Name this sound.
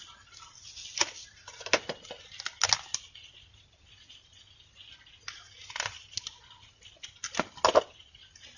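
plastic sleeve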